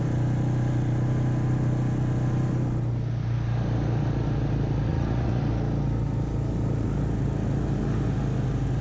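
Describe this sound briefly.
ATV engine running steadily under way.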